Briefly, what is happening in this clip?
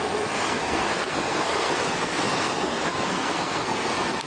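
Atlantic surf breaking and washing over a rocky volcanic shoreline: a steady rush of waves that swells and eases.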